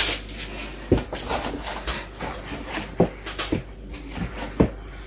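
A few light, separate knocks and clicks as a plastic dumpling press is handled on a steel worktop, over a faint steady hum.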